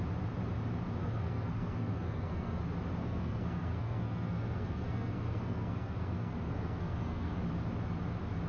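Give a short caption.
Steady cockpit noise of a Beechcraft Premier 1A twin-turbofan business jet on final approach: a constant low hum of engines and airflow.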